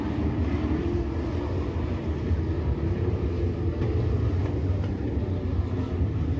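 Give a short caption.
Several dirt-track Super Truck race engines running as the trucks lap the oval, their pitch rising and falling as they throttle through the turns.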